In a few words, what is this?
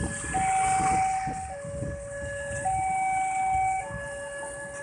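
level crossing alarm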